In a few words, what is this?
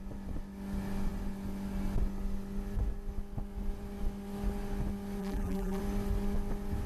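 outboard motor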